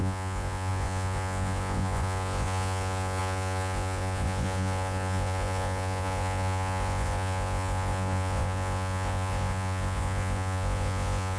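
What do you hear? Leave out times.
Garden tractor engine running steadily.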